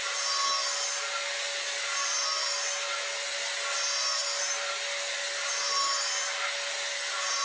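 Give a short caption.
End mill trochoidal-milling a titanium blisk on a CNC machining centre: a steady high spindle tone under a cutting hiss.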